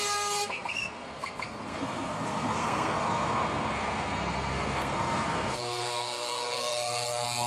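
Truck air horn holding a steady note that cuts off about half a second in, then a couple of short toots, followed by the rush of heavy trucks and cars passing on the motorway below. About five and a half seconds in, a steady chord of several horn tones starts and holds.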